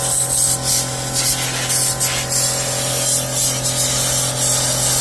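Portable turbo tank sprayer running with a steady motor hum while a jet of water hisses out of the wand nozzle into a mini-split's blower wheel.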